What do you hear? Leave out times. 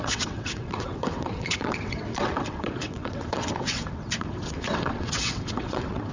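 Tennis rally on a hard court.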